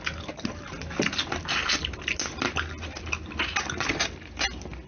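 Shrimp and crab shells being cracked and peeled by hand, with irregular crackles and clicks, along with close-up eating as the meat is sucked from the shell.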